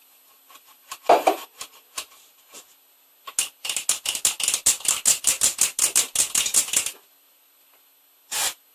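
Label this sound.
clicks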